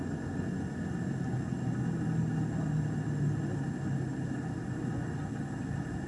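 A steady low rumble, with a low hum that swells about one and a half seconds in and fades again toward the end.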